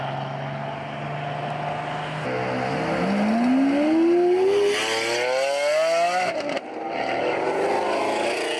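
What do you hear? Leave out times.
Several performance cars accelerating away one after another, their engines revving and rising and falling in pitch as they pass.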